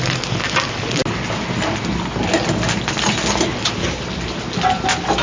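Flatbreads shallow-frying in hot oil in a cast-iron pan: a steady crackle and spatter of the oil, busiest in the first second, with a couple of sharper clicks near the end.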